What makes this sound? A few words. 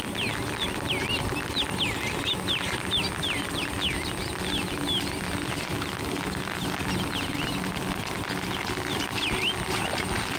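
chirping animals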